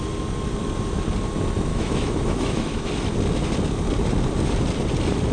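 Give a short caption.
Triumph Tiger 800 three-cylinder motorcycle riding at road speed, its engine mixed with heavy wind noise buffeting the onboard microphone.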